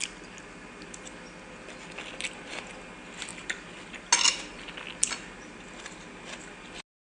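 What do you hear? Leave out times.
Metal fork clinking and scraping against a ceramic bowl while picking through a salad: scattered light clicks.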